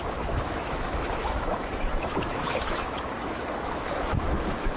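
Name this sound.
kayak paddle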